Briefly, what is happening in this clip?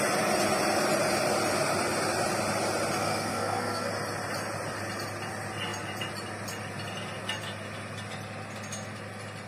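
New Holland TS6 125 tractor's diesel engine running steadily under load while pulling a furrowing and anhydrous-ammonia applicator bar.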